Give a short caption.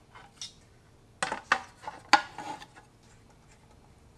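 Scattered clicks, knocks and light scrapes of hard panels and end pieces being handled, screwed and fitted together on a wooden workbench.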